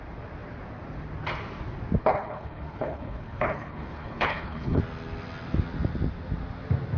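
Lion dance drum struck with sticks in scattered, irregular hits: about five sharp strikes in the first half, then a few duller low thuds.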